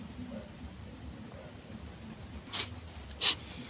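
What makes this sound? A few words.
cricket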